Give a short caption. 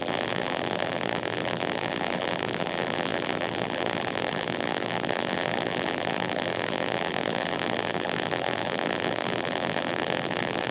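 Steady drone of a floatplane's propeller engine and airflow in flight, heard from inside the cabin.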